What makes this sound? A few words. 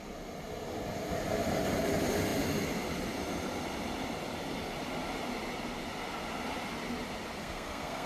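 train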